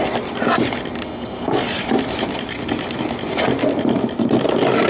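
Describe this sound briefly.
Cardboard box handled and opened by hand: cardboard scraping and rubbing, with sharp clicks and knocks as the flaps are pulled open.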